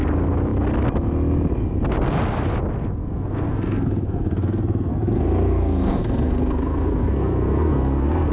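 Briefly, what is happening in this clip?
Yamaha XT350's single-cylinder four-stroke engine running under load as the dual-sport motorcycle rides a dirt track, the engine note rising and falling slightly with the throttle. A few brief rushes of noise come and go over it.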